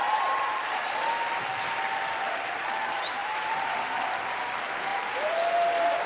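Large audience applauding steadily, with a few cheers over the clapping.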